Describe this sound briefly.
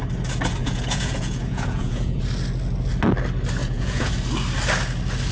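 Semi truck's diesel engine idling with a steady low hum heard inside the cab, while plastic bags and loose items rustle and scrape as they are handled.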